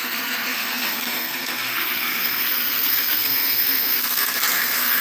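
Small electric motor of an H0-scale model tram whirring steadily, growing slightly louder, with a few faint clicks about three and a half to five seconds in.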